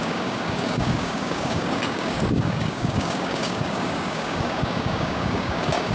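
Pen scratching on paper as a drawing is inked, with a couple of soft knocks from the hand against the drawing surface, over a steady background noise.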